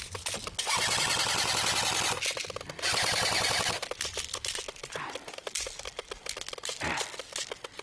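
Airsoft electric guns firing on full auto: a rapid burst of about a second and a half, a shorter burst about a second later, then a few scattered single sharp snaps.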